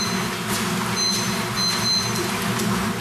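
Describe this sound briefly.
Footsteps of a person walking away from a lectern across a carpeted meeting room, with a few light knocks over a steady low hum.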